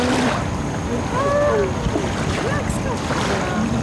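Wind on the microphone and small waves lapping at the shore, a steady noisy rush.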